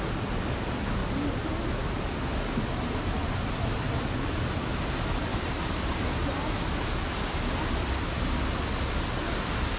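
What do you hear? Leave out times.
Waterfall cascading over rocks: a steady, dense rush of falling water.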